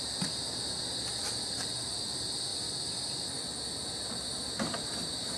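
Plastic washing-machine cover being handled and fitted back on: a light knock about half a second in and a sharper knock just before the end, over a steady high-pitched chirring of insects.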